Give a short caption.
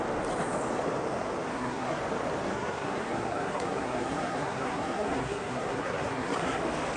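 Steady rush of a fast-flowing river.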